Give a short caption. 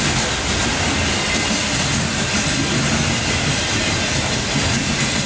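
Freight train of autorack cars rolling past at close range: a steady, loud noise of steel wheels running on the rails.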